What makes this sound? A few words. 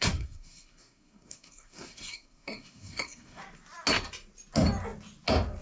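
hammering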